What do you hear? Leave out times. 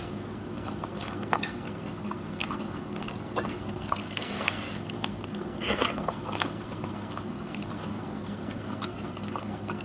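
Close-miked mouth sounds of a person eating rice and potato curry by hand: chewing, with scattered small clicks and a few louder bites. A steady low hum runs underneath.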